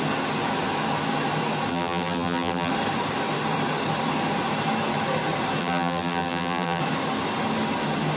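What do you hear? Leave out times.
Steady roar of a gas stove burner under a large aluminium pot of simmering meat curry, with a few sharp clinks of a metal ladle against the pot in the first part.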